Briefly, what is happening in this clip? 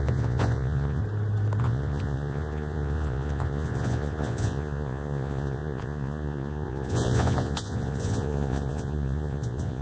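Double-decker bus heard from inside: the engine and road noise of the bus running at speed.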